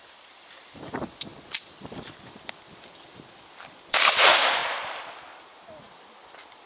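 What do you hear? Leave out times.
A string of light clicks and knocks as a pistol is handled.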